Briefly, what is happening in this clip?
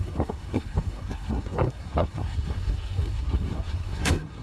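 Handling and walking noise on a handheld camera's microphone: irregular light knocks and clicks over a steady low rumble.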